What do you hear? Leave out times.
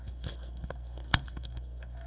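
Small plastic LEGO minifigure pieces being handled and pressed together close to the microphone: a scatter of sharp clicks and light scrapes, over a steady low hum.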